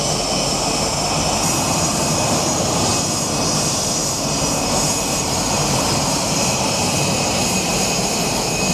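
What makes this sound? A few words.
jet engine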